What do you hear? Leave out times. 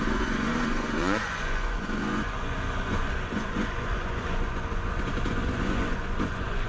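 Honda CR250R dirt bike's 250cc two-stroke single-cylinder engine being ridden along a dirt trail, revving up and down over and over as the throttle is worked and gears change, its pitch repeatedly rising and falling.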